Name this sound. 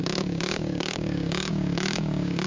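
scooter exhaust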